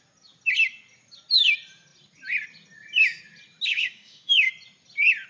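Young male red-cowled cardinal (galo-de-campina) singing: a run of about eight short whistled notes, each sliding down in pitch, roughly one every three-quarters of a second.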